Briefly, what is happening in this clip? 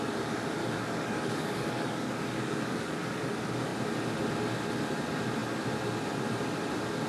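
Diesel heater running steadily at full burn: a constant rushing hum from its combustion fan and burner, with a faint steady whine, unchanging in level.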